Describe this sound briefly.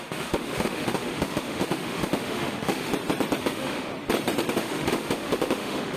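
Aerial fireworks bursting overhead in a dense, unbroken barrage of rapid crackles and bangs.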